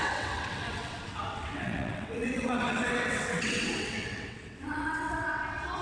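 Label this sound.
badminton racket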